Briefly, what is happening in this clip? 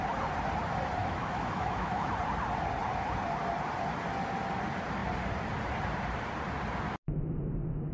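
City street traffic noise with a faint wavering tone like a distant siren.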